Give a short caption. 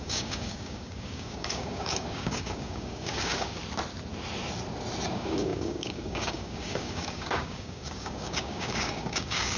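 Paper pages of a homemade planner insert being turned one after another, a brief rustle or flap with each page at irregular intervals.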